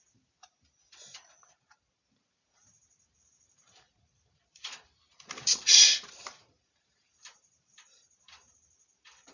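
Rabbits moving about on loose bedding: scattered light clicks and scuffles, with one louder rustling scuffle about five and a half seconds in.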